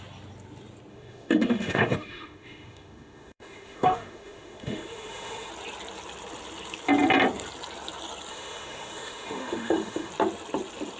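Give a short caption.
A wooden spoon stirs a bottle gourd curry simmering in a non-stick wok. It knocks against the pan a few times.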